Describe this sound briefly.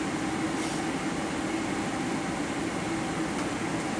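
Steady drone of jet engines and rushing air inside the cabin of a Boeing 767-300ER in flight.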